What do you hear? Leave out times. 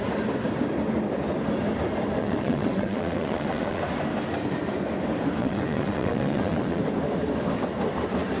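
Freight train's hopper cars and boxcars rolling past at speed, a steady loud rumble with wheels clattering over rough, jointed track at a grade crossing.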